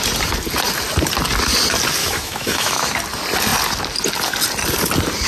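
Footsteps of a hiker walking in flip-flops along a dirt trail: irregular crunches and clicks.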